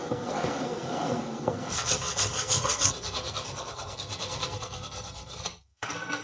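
A hand file rasping back and forth over a steel rod clamped in a bench vise, a run of quick filing strokes that stops suddenly near the end.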